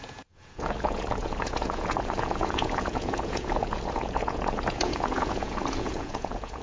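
Soup boiling in a small pot: dense bubbling and popping, louder from about half a second in.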